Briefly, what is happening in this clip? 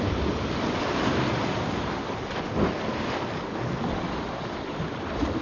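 Ocean surf washing against a rock jetty, with wind rushing over the microphone.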